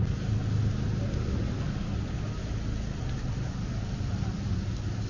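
Steady low rumble of road traffic, with engines running.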